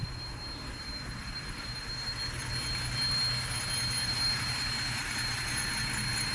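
Chevrolet Trailblazer's 4.2-litre inline-six running at idle with a heavy misfire that sets no trouble codes. A thin, steady high whine runs over the engine noise throughout.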